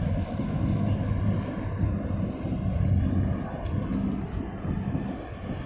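Low, steady diesel drone from the small harbour workboats and the departing container ship, wavering in strength, with wind buffeting the microphone.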